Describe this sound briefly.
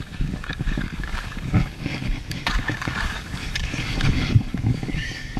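Skis sliding and hissing over snow on a town street, with irregular low rumbles on the microphone throughout.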